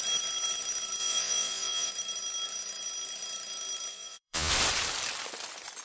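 A twin-bell alarm clock ringing steadily for about four seconds, cut off abruptly. A moment later comes a sudden explosion and shattering, with scattered clinking as it fades over about two seconds.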